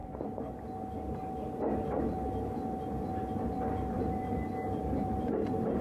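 JR Hokkaido 711-series electric train heard from its cab, rolling into a station: a steady running rumble with a constant hum, and the wheels knocking over rail joints in quick pairs about two seconds in and again near the end.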